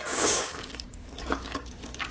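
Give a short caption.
Close-up wet eating sounds: sticky chewing and slurping of melted corn cheese and spicy stir-fried noodles, full of quick moist smacks and clicks, with a few louder slurps.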